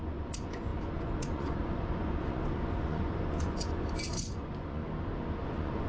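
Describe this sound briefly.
Scattered metal clicks and taps of hand tools working on a trailer brake's slack adjuster and its pins.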